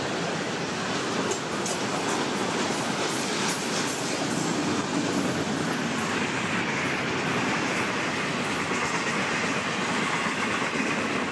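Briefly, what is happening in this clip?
Freight train's autorack cars and boxcars rolling past at close range: a loud, steady rumble and clatter of steel wheels running over the rail joints.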